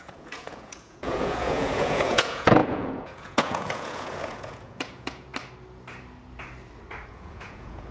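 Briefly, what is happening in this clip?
Skateboard on pavement: wheels rolling over rough asphalt, with sharp clacks from the board popping and landing several times.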